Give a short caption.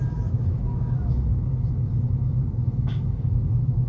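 Steady low road rumble of a car, heard from inside the moving cabin.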